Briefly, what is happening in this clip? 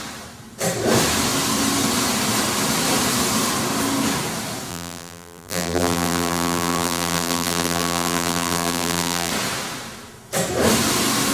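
A flatbed roller die cutter cycling continuously in automatic mode.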